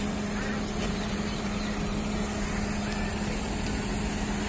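Steady outdoor street ambience: a constant low hum, like distant traffic or an idling engine, under an even wash of noise, with a few faint high chirps.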